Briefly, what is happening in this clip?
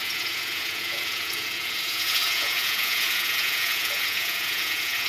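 Marinated seer fish steaks sizzling in hot oil as pieces are laid into the pan one at a time.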